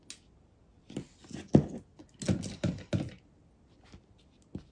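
Watercolour brush stroking across textured cotton watercolour paper: a string of short, faint, scratchy strokes, bunched together in the middle.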